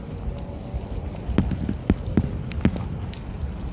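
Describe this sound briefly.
Bicycle being ridden: sharp clicks and knocks at irregular intervals, about eight in all, over a low rumble.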